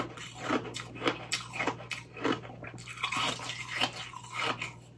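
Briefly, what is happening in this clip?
Ice being crunched and chewed close to the microphone: rapid, dense crackling from bites of an all-ice popsicle, with short pauses between mouthfuls.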